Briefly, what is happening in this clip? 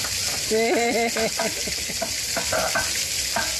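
Playground merry-go-round with duck seats turning on its central pivot, clacking irregularly with many sharp clicks over a steady hiss. The clacking makes a bystander wonder whether the ride is broken.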